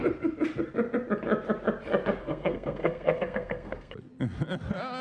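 Two men laughing, a run of chuckles pulsing about three or four times a second that eases off after about four seconds.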